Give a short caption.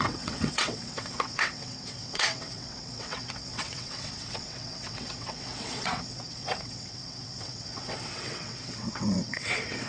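Scattered small clicks and knocks of hands handling the plastic case and parts of a portable cassette player during reassembly, over a steady high-pitched whine.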